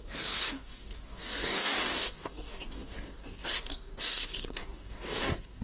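Instant noodles slurped close to the microphone: several noisy, hissy slurps, the longest about one and a half seconds in, with chewing sounds between.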